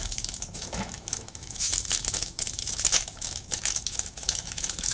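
Trading card pack wrapper from a 2022 Panini Prestige NFL box crinkling and tearing as it is opened, a quick run of crackles that gets busier after about two seconds.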